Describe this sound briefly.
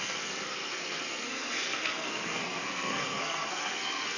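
White plastic link-chain conveyors running on an aluminium-frame assembly line, giving a steady mechanical running noise.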